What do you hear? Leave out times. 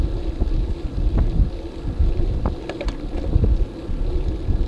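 Wind buffeting the microphone of a camera on a moving bicycle, over a steady rumble of tyres on pavement, with scattered sharp clicks and rattles.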